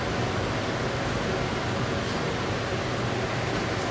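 Steady, even hiss of room tone, with no distinct events.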